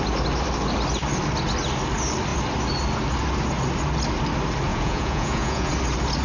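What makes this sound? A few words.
ambience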